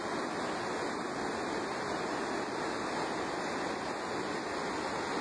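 A swollen, muddy river in flood rushing past, a loud steady rush of fast, churning water.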